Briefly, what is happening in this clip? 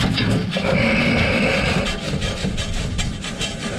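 Fingers working a terminal nut off the stud of a Perkins starter motor, with a washer, and handling its wires.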